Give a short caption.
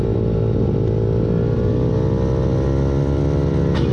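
Pit bike's single-cylinder four-stroke engine racing, heard from on board.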